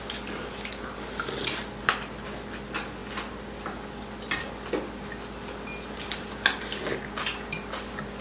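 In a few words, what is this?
cutlery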